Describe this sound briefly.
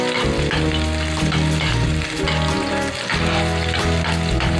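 Onion, garlic and ginger sizzling in hot oil in a metal pan, stirred with a spatula that scrapes and knocks against the pan many times.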